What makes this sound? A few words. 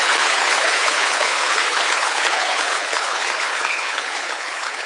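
applause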